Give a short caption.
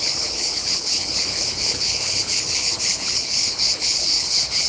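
A chorus of chirping insects, a high, fast-pulsing buzz that goes on without a break.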